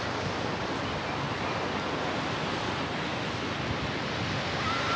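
Steady rush of wind and sea surf on a shingle beach, with wind buffeting the microphone.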